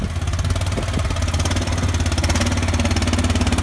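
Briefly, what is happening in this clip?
Cub Cadet XT1 lawn tractor engine running steadily while the tractor pushes heavy snow with its front plow blade, with a few short knocks scattered through.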